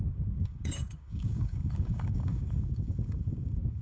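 Rough, crackling rustle of a padded mail envelope being rummaged through, with a single sharp clink of metal engine parts about a second in.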